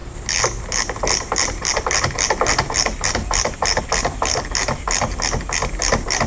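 Ratcheting screwdriver clicking as a wood screw is turned by hand into a latch faceplate in a soft pine door edge. The clicks come in an even run, about four a second, starting about half a second in and stopping shortly before the end.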